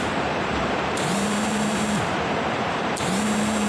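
Heavy rain falling steadily, a dense hiss heard from inside the house. A low hum comes on for about a second roughly every two seconds.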